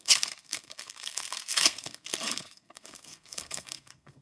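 Wrapper of a Panini Prizm basketball card pack crinkling and tearing as the pack is ripped open. It is a string of crackling rustles that stops about four seconds in.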